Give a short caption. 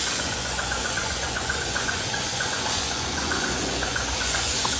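Compressed-air paint spray gun hissing steadily as it sprays paint onto a scooter's front mudguard. The hiss stops briefly several times as the trigger is let off. Under it, a steady motor hum from the air compressor feeding the hose.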